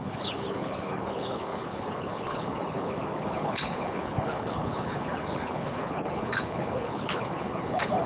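Wooden kendama (Grain Theory GT-E1) clacking three times as the ball lands on the cup or spike, over quiet outdoor background with a faint steady high hum.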